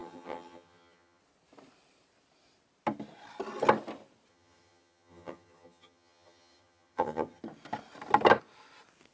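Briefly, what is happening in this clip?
Wooden Langstroth hive frames being set into a wooden brood box and shuffled into place: irregular wooden knocks, clatter and scraping, in several bursts with short pauses between them.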